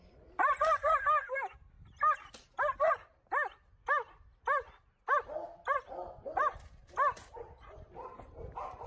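A dog barking at an approaching decoy during protection table work. About half a second in comes a quick run of around five barks, then single barks about two a second until near the end, when it quietens.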